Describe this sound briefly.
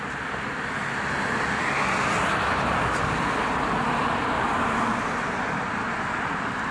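Road traffic noise: cars passing on a road.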